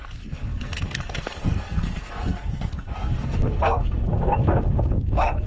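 Wind buffeting the microphone while dogs wade and splash through shallow lake water. From about three and a half seconds in, a dog barks repeatedly, about twice a second.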